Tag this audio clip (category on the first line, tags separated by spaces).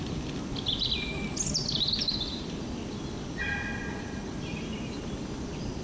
Soundscapes > Nature
sound-installation field-recording modified-soundscape Dendrophone raspberry-pi soundscape natural-soundscape artistic-intervention phenological-recording alice-holt-forest weather-data data-to-sound nature